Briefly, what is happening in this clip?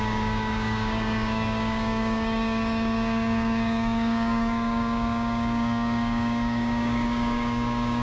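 Toyota 4A-GE twin-cam four-cylinder of a KE70 Corolla race car at full throttle, heard from inside the cabin, pulling slowly higher in pitch.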